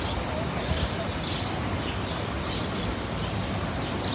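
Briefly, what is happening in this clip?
Steady rush of muddy floodwater running across a road, with small birds chirping now and then.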